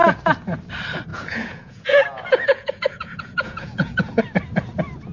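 A man and a woman laughing, in quick runs of short breathy laughs with gasps in between.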